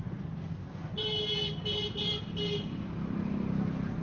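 A vehicle horn honking four times in quick succession, the first toot the longest, over a steady low background hum.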